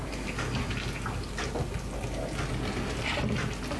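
Soft, quiet wet pattering and faint spoon ticks as a chunky vegetable and tomato filling is spooned onto lasagna sheets in a baking tray.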